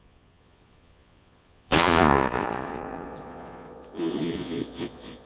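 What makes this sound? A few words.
rifle shot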